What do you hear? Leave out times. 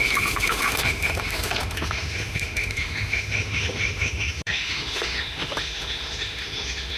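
Frogs calling in a fast, steady pulsing trill.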